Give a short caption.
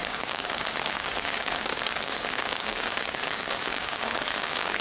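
Steady rain falling, a dense patter of raindrops that keeps up without a break.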